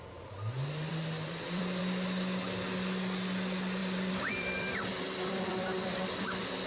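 The CNC machine's router spindle spins up about half a second in, its hum climbing in pitch and then running steady at full speed. Midway a brief higher whine rises, holds and falls as the stepper motors drive the head over to start the carve.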